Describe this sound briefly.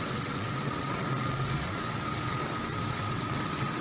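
Commercial coffee roaster running: its motors and fans give a steady mechanical whir with a constant high-pitched tone and a low hum, while the stirring arms turn the beans in the cooling tray.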